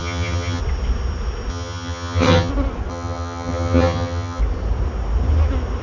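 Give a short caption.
Honeybees buzzing steadily around an open hive.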